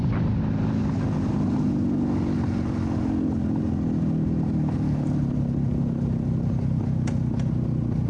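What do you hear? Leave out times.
Motorcycle engine running steadily.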